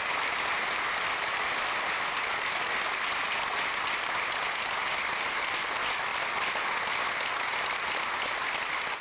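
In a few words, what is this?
audience applause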